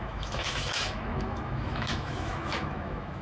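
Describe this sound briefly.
Plastic cat-treat pouch crinkling and rustling as a cat paws, bites and drags it. It comes in irregular bursts of crackles.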